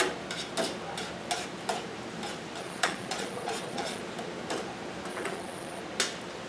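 Metal spoon stirring tomato sauce in a frying pan, with irregular clicks and scrapes against the pan, a few a second, over a steady hiss.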